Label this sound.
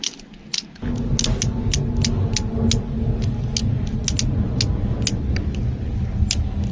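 motor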